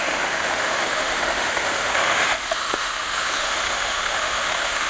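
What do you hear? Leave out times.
BeiHong 6-inch 21 V cordless pruning chainsaw running steadily under load, its small electric motor and chain cutting slowly through a log, a saw short on power for this size of wood.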